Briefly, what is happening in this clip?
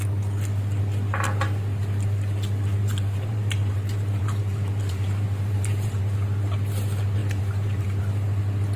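A metal spoon clicking and scraping a few times against a ceramic rice bowl, with small eating sounds, over a steady low hum.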